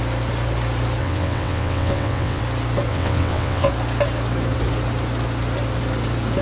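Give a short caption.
A steady, even hiss with a low hum beneath it, broken by a few sharp clicks of the spatula against the nonstick wok and, later, a run of small taps as the wok is tipped over the plate to empty it.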